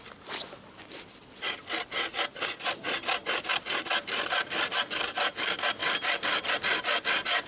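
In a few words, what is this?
hand saw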